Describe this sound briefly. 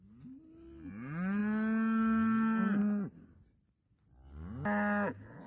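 Cattle mooing.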